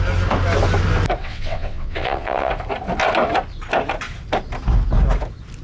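Irregular knocks and taps from the cab door and its panels being handled, over a steady low hum that stops about a second in.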